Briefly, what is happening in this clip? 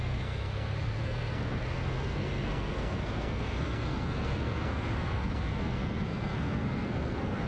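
Heavy wind noise on the microphone of a moving BMW R1200GS Adventure motorcycle, steady throughout, with the bike's boxer-twin engine running underneath.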